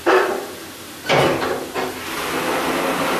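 KONE elevator car arriving at a floor: a clunk about half a second in, then a second clunk with a falling low tone as the sliding car doors begin to open, followed by a steady rushing noise while the doors open.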